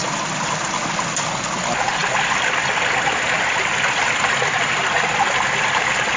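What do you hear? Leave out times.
Shallow rocky stream running steadily over and between stones.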